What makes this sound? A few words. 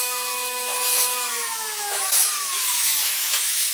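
nail gun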